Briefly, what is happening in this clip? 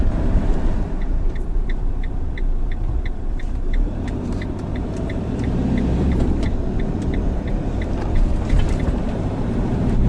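Camper van driving, with engine and road noise heard from inside the cab.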